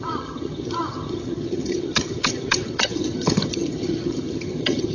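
Sharp wooden knocks as small firewood is split with a knife struck by a wooden baton: four quick strikes about two seconds in, then two lighter knocks later.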